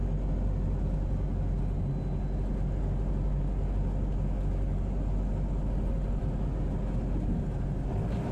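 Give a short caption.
The diesel auxiliary engine of a Van Hool AG300T trolleybus running while the bus drives, heard from inside the passenger cabin.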